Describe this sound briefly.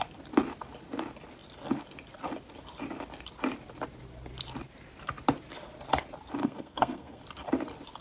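Close-miked biting and chewing of crunchy clay bars coated in wet clay.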